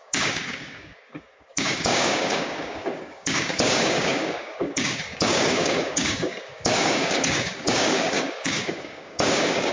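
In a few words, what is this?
fireworks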